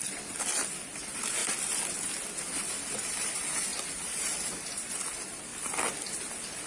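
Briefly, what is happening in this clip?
Bubble-wrap packaging crinkling and crackling as it is pulled apart and cut open by hand.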